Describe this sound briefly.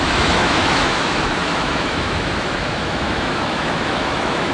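Ocean surf washing onto a sandy beach, a steady rush.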